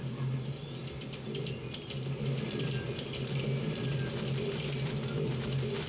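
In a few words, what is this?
hummingbird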